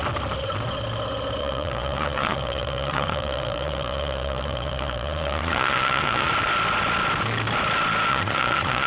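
Yamaha Big Bear 400 ATV's single-cylinder four-stroke engine idling steadily; its sound changes about five and a half seconds in.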